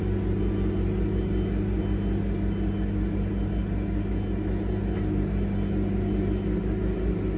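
Wood-Mizer LT70 sawmill's engine running steadily at an even speed, a constant low drone with a pulsing rumble underneath.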